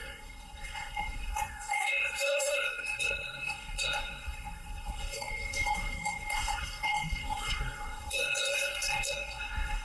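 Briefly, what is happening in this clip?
Cowbells on grazing cows' collars clanking irregularly as the cows move, several bells ringing at different pitches.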